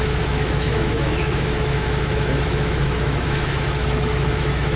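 A steady, even roaring noise with a constant mid-pitched hum under it, like a large fan or air handler, and a couple of faint short clicks in the second half.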